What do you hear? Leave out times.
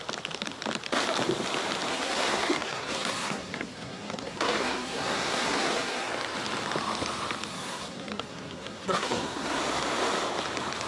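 Steady rushing water noise at a snowboard water-jump landing pool.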